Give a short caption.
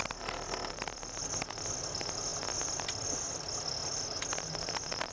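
Car driving along a snow-covered road, heard from inside the cabin: a steady low rumble with a dense fine crackle from the tyres on the snow, under a steady high-pitched whine.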